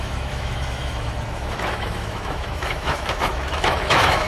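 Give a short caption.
Tracked excavator's diesel engine running steadily with a low drone.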